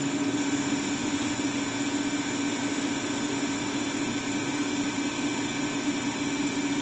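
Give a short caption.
CNC milling machine running steadily as a small end mill takes a finishing pass around a bowl-shaped mould cavity in metal.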